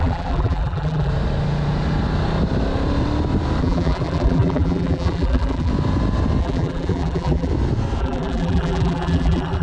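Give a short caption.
Ducati Monster's V-twin engine running on the road, heard over heavy wind noise on the microphone.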